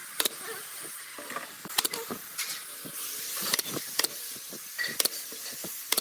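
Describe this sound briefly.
Pneumatic brad nailer driving nails into pine strips: a dozen or so sharp clacks at uneven intervals.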